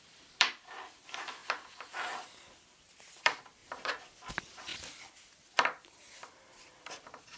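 A denim strap being handled and threaded through its metal slide buckle on a cutting mat: the fabric rubs and rustles, with several sharp clicks of the metal hardware and one low thump.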